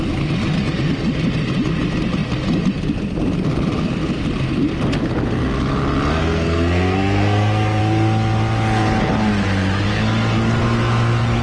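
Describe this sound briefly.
Small Yamaha outboard motor on an inflatable boat, running unevenly at low speed under wind and splashing-water noise.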